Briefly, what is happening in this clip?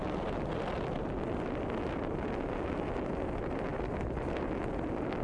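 Steady wind noise buffeting the microphone, over the constant rumble of a car driving at road speed.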